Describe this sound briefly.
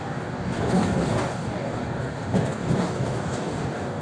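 Cercanías commuter train running through the station yard, heard from inside the carriage: a steady rumble of wheels on rail.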